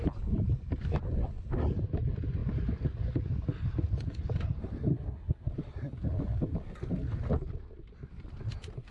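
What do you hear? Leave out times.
Wind buffeting the camera microphone as a mountain bike rides a dirt trail, with tyre noise and frequent short rattles and knocks from the bike over bumps.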